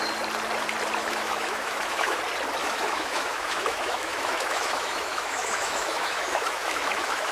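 Mountain stream running over shallow rocky riffles: a steady, even rush of water.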